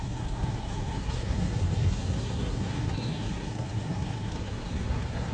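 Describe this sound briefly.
Toyota Hilux pickup's engine running as it reverses a boat trailer down a slipway, a steady low rumble.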